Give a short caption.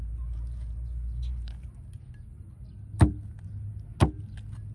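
A heavy knife chopping.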